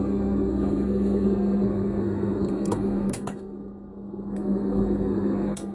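Industrial lockstitch sewing machine running and stitching a dart, a steady motor hum that dips quieter about three and a half seconds in and then picks up again, with a few light clicks.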